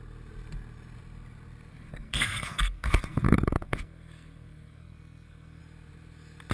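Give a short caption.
Snowmobile engine running at speed.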